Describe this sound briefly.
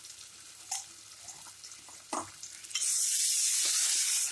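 Tamarind water poured into a steel pot of fried masala and stirred in with a long steel spoon, which clinks and scrapes against the pot.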